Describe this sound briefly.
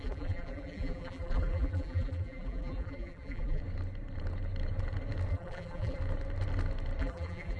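Ford Sierra Cosworth 4x4's turbocharged 2.0-litre four-cylinder engine running at speed under load on a gravel road, its revs rising and falling, with tyre and gravel noise underneath. A few sharp clicks are heard along the way.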